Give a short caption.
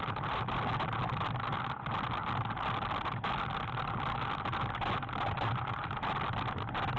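Steady, loud wind noise buffeting a helmet camera's microphone, dipping briefly a couple of times.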